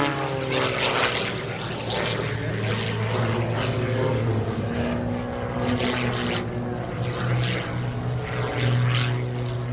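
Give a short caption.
MXS-RH aerobatic monoplane's piston engine and propeller running during aerobatic manoeuvres overhead.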